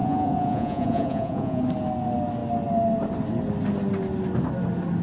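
Toshiba IGBT VVVF inverter and traction motors of a JR 313 series electric train whining in several tones that fall slowly in pitch as it brakes to a stop, over steady rumbling running noise. About four and a half seconds in, a new higher tone starts.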